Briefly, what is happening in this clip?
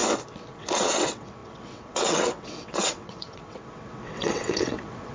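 Thick udon noodles being slurped in four loud bursts.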